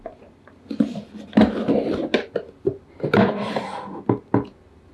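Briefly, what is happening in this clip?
Plastic wrapping crinkling and a cardboard box being handled as parts are unpacked, in a series of rustling bursts.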